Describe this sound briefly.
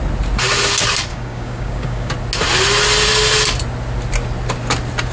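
Small electric screwdriver whirring in three short bursts.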